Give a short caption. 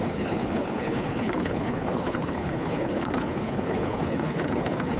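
Running noise inside a KiHa 31 diesel railcar at speed: a steady rumble of the diesel engine and wheels on the rails, with scattered short clicks.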